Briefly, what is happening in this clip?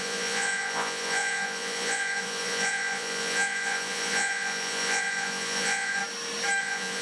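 Home-built CNC mill's spindle running at 12,000 rpm with a 6 mm four-flute Holex ProSteel end mill adaptive-clearing C45 steel.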